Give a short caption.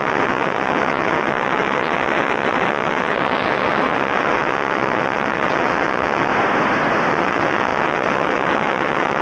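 Whitewater rapids pouring over rock ledges: a steady, unbroken rush of water.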